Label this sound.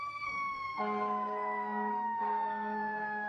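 fire truck siren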